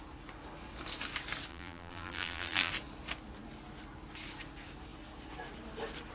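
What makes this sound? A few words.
pen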